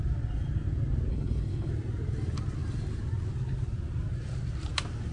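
A small engine running steadily at idle with a low rumble, with a few sharp metal clinks about two and a half and four and a half seconds in.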